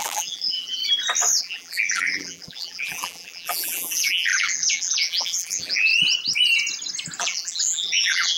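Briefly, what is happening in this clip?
Many small birds chirping and twittering.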